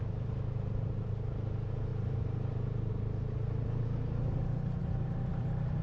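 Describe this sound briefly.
Snowmobile engine running with a steady low drone.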